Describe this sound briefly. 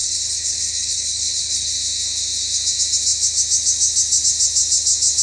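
Black cicadas singing: a loud, steady, high-pitched buzz with a fast pulsing texture that swells louder a few times. A few faint clicks.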